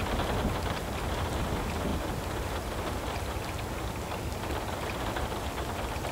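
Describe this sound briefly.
A faint, steady hiss with scattered light ticks, slowly fading.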